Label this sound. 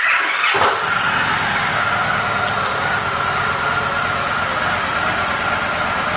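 motorcycle engine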